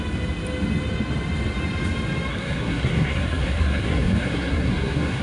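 A DB Class 193 Siemens Vectron electric locomotive running light past at close range. Its wheels rumble on the rails under a steady electric whine that rises gently in pitch.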